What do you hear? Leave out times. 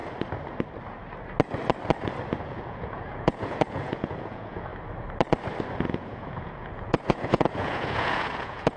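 Fireworks display shells launching and bursting.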